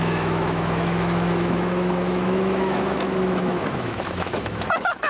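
Pickup truck's engine running hard under load as it tows a boat through mud, held at steady revs, then easing off about four seconds in. Near the end, people briefly shout and whoop.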